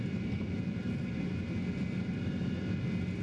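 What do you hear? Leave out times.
Boeing 767's twin jet engines at takeoff thrust, heard from inside the cabin during the takeoff roll and initial climb: a loud, steady roar with a high whine above it.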